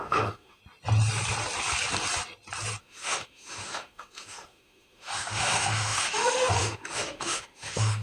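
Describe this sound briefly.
Bare hand mixing an egg into creamed butter and sugar in a stainless steel bowl: fingers rub and scrape the batter against the metal in quick, irregular strokes.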